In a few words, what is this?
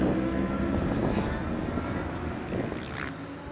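car engine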